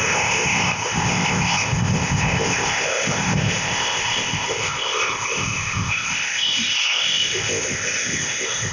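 Fish frying in shallow oil on a large flat griddle: a steady sizzle with a low rumble underneath.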